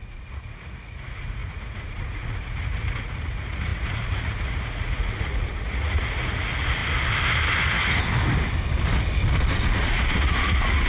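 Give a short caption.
Wind buffeting the microphone and the hiss and rumble of a snow tube sliding over groomed snow, growing steadily louder as the tube picks up speed.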